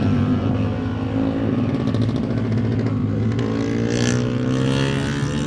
Silverstone Circuit, Towcester, UK - British Motorcycle Grand Prix 2018 ... moto three ...
British Motorcycle Grand Prix ... moto three ... free practice two ... lavalier mics clipped to a sandwich box ...
24 August 2018, 13:10